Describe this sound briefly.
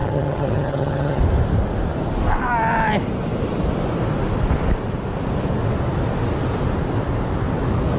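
Ocean surf breaking and washing over sea rocks, a steady rushing noise with wind buffeting the microphone.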